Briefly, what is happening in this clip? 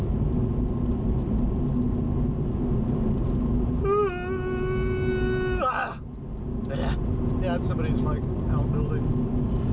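Steady road and engine noise inside a car driving along a highway.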